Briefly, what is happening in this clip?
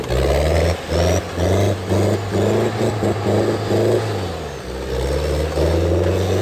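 2.2-litre turbo diesel engine from a 1983 Ford Ranger being driven hard, revving up and down again and again.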